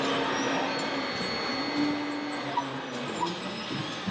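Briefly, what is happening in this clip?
Small motors of radio-controlled scale construction machines, including a tracked Liebherr 634 loader model, whining as they drive and work, the pitch rising and falling over and over.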